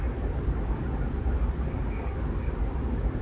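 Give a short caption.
Low, steady background noise with no distinct events: room tone and microphone hiss, heaviest in the low rumble.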